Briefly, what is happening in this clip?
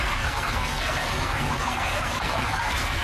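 Shallow stream trickling and babbling steadily over stones between concrete channel walls, with a low steady rumble of road traffic underneath.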